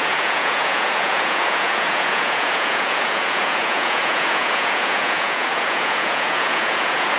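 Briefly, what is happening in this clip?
Heavy rain falling steadily on a greenhouse's 80-micron UV plastic roof sheeting: a dense, even rush of drops that does not let up.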